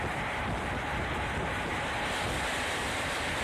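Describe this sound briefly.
Steady rush of wind and running noise from a moving passenger train, heard at an open carriage window with wind buffeting the microphone.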